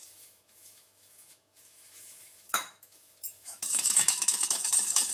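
Wire whisk stirring liquid ghee in a stainless steel bowl: a single clink a little over two seconds in, then fast continuous rattling and scraping of the whisk's metal wires against the bowl from about three and a half seconds in.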